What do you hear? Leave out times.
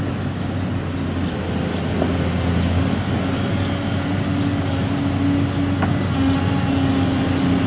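Volvo EW160D wheeled excavator's diesel engine running steadily under load while digging.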